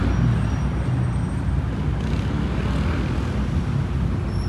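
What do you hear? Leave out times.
Steady city traffic noise: cars running along a wet street, a continuous low rumble with tyre hiss.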